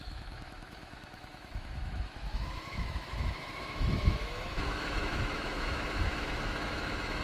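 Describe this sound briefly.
Honda Shadow 750 V-twin motorcycle engine while riding.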